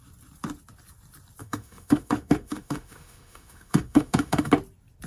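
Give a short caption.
Runs of quick, light taps and clicks of hard plastic as a small plastic cup of glitter is handled and tapped at the rim of a tumbler, with short quiet gaps between the runs.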